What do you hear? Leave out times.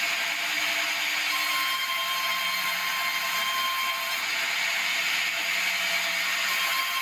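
Swing-blade sawmill running steadily, sawing boards from a debarked meranti log.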